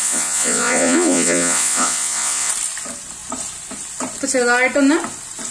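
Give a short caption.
Green chillies and chopped ginger sizzling steadily in hot oil in a nonstick pan, stirred with a wooden spatula scraping through them.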